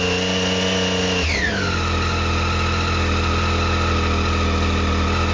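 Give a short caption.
Triumph Street Triple R's 675 cc three-cylinder engine heard through its standard underseat silencers, idling and revved by hand.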